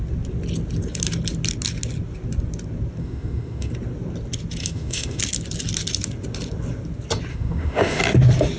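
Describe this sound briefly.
Faceted amethyst beads of a necklace clicking lightly against each other as it is handled, in scattered runs of faint clicks.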